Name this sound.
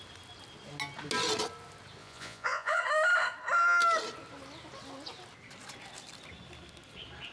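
rooster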